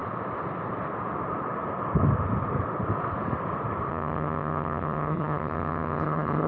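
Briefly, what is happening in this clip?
Steady rush of running water from a moorland burn, with wind buffeting the microphone in uneven low gusts.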